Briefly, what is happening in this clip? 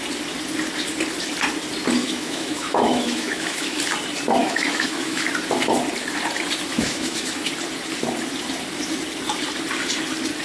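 Steady running of a shallow stream, with irregular splashes and sloshing as rice is rinsed in a metal pot and the cloudy water is poured off.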